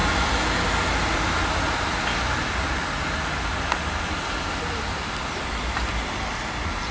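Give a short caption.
Class 158 diesel multiple unit pulling away, its diesel engines running steadily and fading as it moves off.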